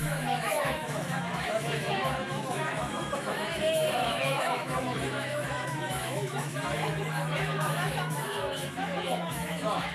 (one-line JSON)
{"title": "Krutenau, Strasbourg, France - AtlanticoBAR", "date": "2014-03-18 23:49:00", "description": "Night Recording on \"Atlantico Café\"", "latitude": "48.58", "longitude": "7.76", "timezone": "Europe/Paris"}